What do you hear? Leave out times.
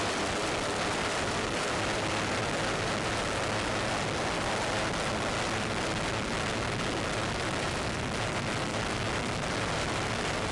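Pulse jet engine running continuously, a very loud steady buzzing drone with a strong low pitch under the rushing noise of the exhaust.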